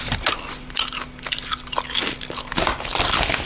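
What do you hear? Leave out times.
Honey Butter Chip potato chips crunched and chewed close to the microphone, a steady run of crisp crackles.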